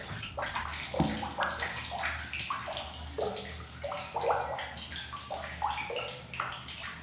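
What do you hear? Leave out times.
Spring water pouring from a spout into a stone well basin, running and splashing unevenly.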